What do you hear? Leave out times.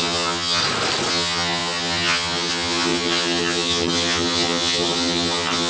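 A cloth wiping the wet plastic floorboard of a scooter, over a steady rushing hiss like running water. Light rubbing sounds come with a couple of small knocks.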